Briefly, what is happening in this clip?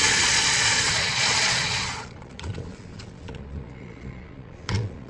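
Cordless electric screwdriver whirring as it backs out a faucet handle's retaining screw, in two runs.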